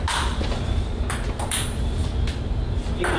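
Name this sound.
ping pong ball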